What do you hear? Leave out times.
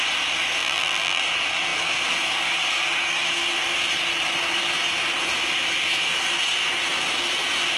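Four jet engines of a taxiing Airbus A340 running at low taxi power: a steady whine and rushing hiss that holds level throughout.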